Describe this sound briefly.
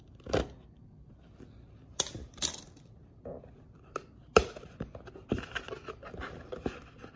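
Cardboard Lego box being opened by hand.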